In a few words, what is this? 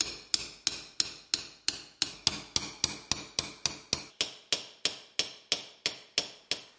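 hammer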